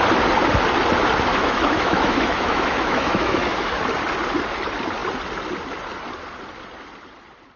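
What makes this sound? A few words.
running water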